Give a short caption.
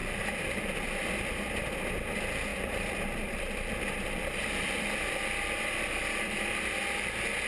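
Vintage dirt-track race car's engine running at speed, heard from inside the cockpit as a loud, steady mix of engine and road noise.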